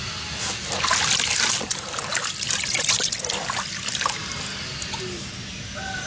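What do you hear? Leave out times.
A sand-and-cement block is dipped and crumbled into a basin of water, giving repeated irregular splashes, drips and gritty sloshing.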